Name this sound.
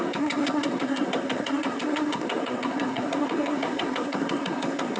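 floppy drive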